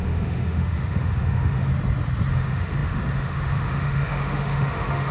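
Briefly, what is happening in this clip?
Farm tractors, a Fendt 724 among them, driving past one after another while pulling planting implements, their diesel engines running steadily.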